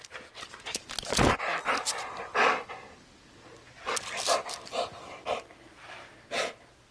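A dog panting and sniffing close to the microphone in short, irregular bursts, with a loud thump about one and a half seconds in.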